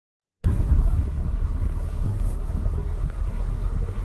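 After half a second of dead silence, a Suzuki Hayabusa's inline-four engine cuts in, running steadily at low revs.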